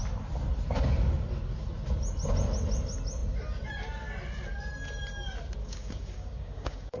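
A rooster crows once, a long call lasting about two seconds, midway through, over a steady low rumble of traffic on the road. Just before it, a small bird gives a quick run of high chirps.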